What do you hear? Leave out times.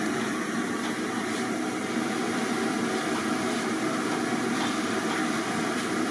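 Potato fries deep-frying in hot oil: a steady sizzle with faint scattered crackles.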